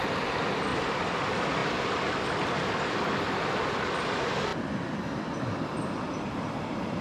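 River water rushing steadily. About four and a half seconds in it cuts suddenly to a duller, slightly quieter rush.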